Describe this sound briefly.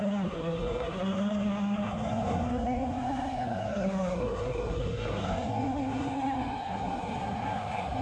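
Five-inch FPV quadcopter's four brushless motors (AOKFLY RV2205, 2500KV) spinning three-blade 5-inch props, a whine that rises and falls constantly with the throttle.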